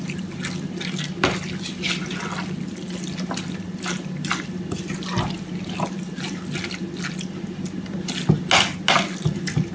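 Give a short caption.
Hands kneading and squeezing a wet osbane stuffing in a bowl: scattered soft squelches and clicks, over a steady low hum.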